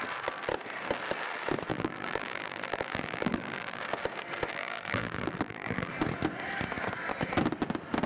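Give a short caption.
Aerial fireworks display.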